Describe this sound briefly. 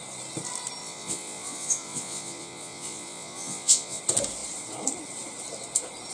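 Scattered light clicks.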